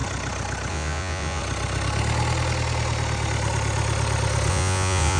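Isuzu 4KH1 four-cylinder turbodiesel idling on a test stand, a steady low run that gets a little louder about one and a half seconds in. It runs smooth and even, taken as the sign of a healthy, little-used engine.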